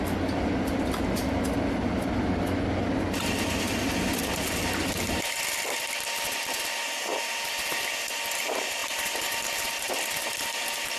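Hand ratchet and socket on the cylinder head nuts of an air-cooled VW Type 1 engine: scattered sharp metal clicks as the nuts are snugged down a little at a time. A steady low hum runs underneath and cuts off about halfway through.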